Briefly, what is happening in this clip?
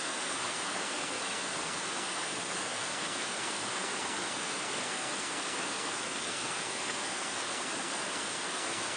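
Whitewater river rapids rushing, a steady, even hiss of water that does not change.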